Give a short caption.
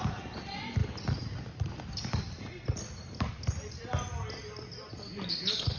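A basketball bouncing on an indoor court during a game, with many sharp knocks, mixed with indistinct voices of players and onlookers echoing in the gym.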